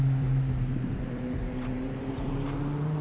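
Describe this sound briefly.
A road vehicle's engine accelerating past.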